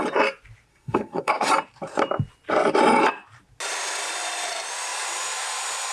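Irregular rasping strokes, like filing or rubbing on a workpiece. About three and a half seconds in, a steady power-tool whir starts abruptly.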